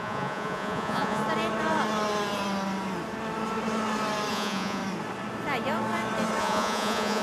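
Several junior racing karts' two-stroke engines running hard as the karts pass, their notes falling and rising against one another as the drivers lift and accelerate.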